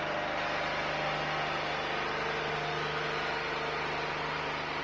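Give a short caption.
Wood-Mizer LT40 hydraulic bandsaw mill running steadily while its saw head travels along a white pine cant.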